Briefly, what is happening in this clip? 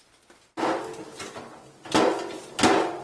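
About five clunks and knocks.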